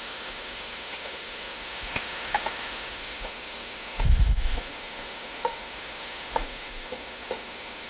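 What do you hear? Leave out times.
Chopped carrots, onions and celery sizzling steadily in olive oil in an aluminium pot, with scattered light knocks as a wooden spoon stirs them.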